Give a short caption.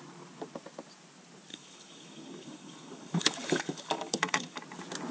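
A hooked bowfin thrashing and splashing at the side of a canoe as it is clamped with a lip gripper and lifted.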